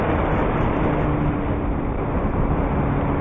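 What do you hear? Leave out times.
Motorcycle engine running on the move, heard from a helmet-mounted camera under heavy wind rush.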